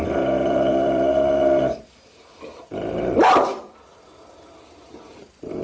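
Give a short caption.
A cat growling in four long, low, drawn-out growls.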